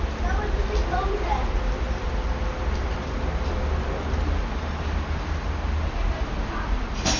Cold rainy Friday on the balcony of an apartment building in Liberec. Childrend play under the balcony.